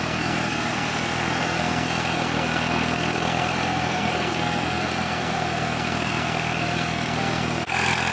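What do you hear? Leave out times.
Kubota farm tractor diesel engines running steadily under load, pulling disc plows through a flooded rice paddy.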